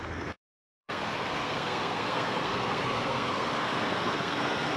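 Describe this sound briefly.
Kadıoğlu walnut hulling machine running, churning green-husked walnuts as it strips the hulls, a dense steady rushing noise.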